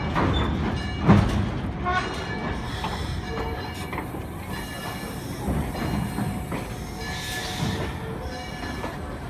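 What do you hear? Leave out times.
Passenger train rolling slowly over the track: a steady rumble and clatter of wheels on rail.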